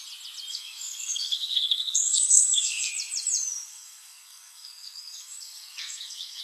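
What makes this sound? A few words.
songbird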